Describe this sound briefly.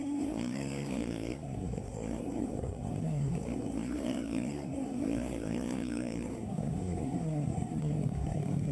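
Motocross bike engine heard close up from the rider's helmet camera, revving hard and dropping off again and again as the bike accelerates, shifts and slows around the track.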